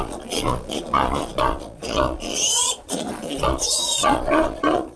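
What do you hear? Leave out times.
Pietrain piglets squealing and grunting in rapid, dense calls as they are caught and held for iron injections.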